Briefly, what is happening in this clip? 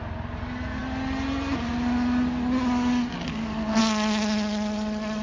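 A Ford Fiesta WRC rally car's turbocharged four-cylinder engine is at full throttle, its high, buzzing note stepping in pitch with gear changes and growing louder as it approaches.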